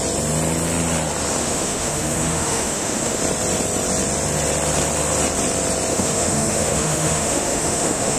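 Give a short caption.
Honda four-stroke backpack brush cutter running at working speed, its nylon string line cutting grass. The engine note rises and falls over and over as the line bites into the grass and frees up again.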